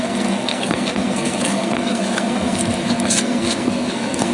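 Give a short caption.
A cat licking and chewing a chunk of watermelon: faint, scattered small wet clicks and smacks over a steady low hum.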